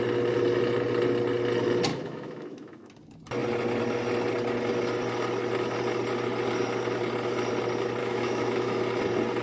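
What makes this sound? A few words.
metal lathe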